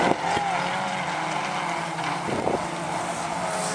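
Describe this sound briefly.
Engines of small stock-hatchback autograss racing cars running hard on a dirt oval, their pitch rising and falling as they accelerate and change gear.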